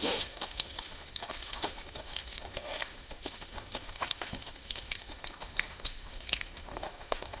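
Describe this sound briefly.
Close-miked eating with the hands.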